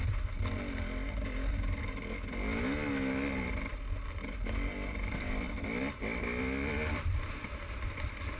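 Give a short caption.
A motorboat engine runs steadily while wind rumbles on the microphone. The engine's pitch wavers briefly a few times.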